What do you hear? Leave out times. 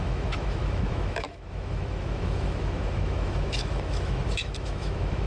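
A few sharp clicks and taps from PVC pipe fittings and a primer can being handled, over a steady low rumble.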